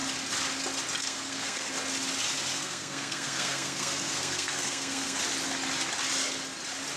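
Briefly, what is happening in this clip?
Excavator demolition grab tearing into a building: continuous crunching and clattering of breaking concrete, sheet metal and timber. Underneath runs the steady hum of the excavator's engine.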